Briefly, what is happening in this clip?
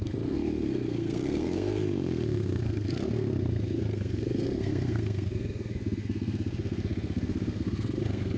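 Apollo RFZ 125cc pit bike's single-cylinder four-stroke engine running under the rider, its revs rising and falling over and over as he rides over gravel.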